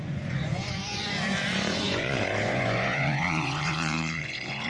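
Motocross bike engine revving hard as the bike races past on the dirt track. Its pitch climbs and falls with the throttle and gear changes, loudest in the middle, with a brief drop a little after four seconds in.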